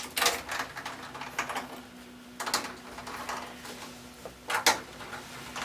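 Hand nut driver undoing the 7 mm bolts on a tumble dryer's front frame: a string of short clicks and scrapes, the loudest pair near the end, over a faint steady hum.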